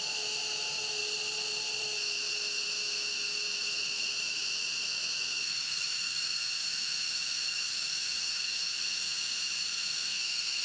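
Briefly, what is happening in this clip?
Steady high-pitched whine of F-15C Eagle jet engines running on the ground, several pure tones over a hiss.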